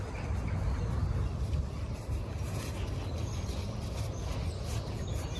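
Close rustling of a leather work glove scratching a sheep's woolly head and neck, over a low rumble, with faint bird chirps in the background.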